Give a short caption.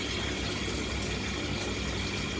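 Steady background noise: an even hiss with a low hum underneath, unchanging throughout.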